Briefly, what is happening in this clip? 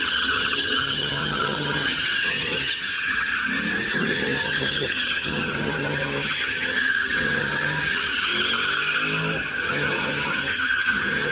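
Car doing donuts: its tyres screech against concrete while the engine revs rise and fall.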